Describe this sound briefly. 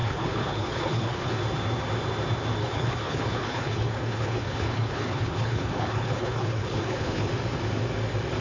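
MD 500-series police helicopter running on the ground before lift-off, its turbine engine and rotor giving a steady sound with a thin high whine over it.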